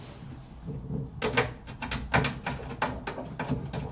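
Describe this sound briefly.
Scattered clicks, taps and light knocks of a PC case side panel being handled and its screw worked by hand.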